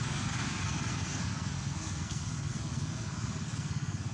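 A motor vehicle engine running steadily with a low, fluttering rumble, with a faint short high chirp about two seconds in.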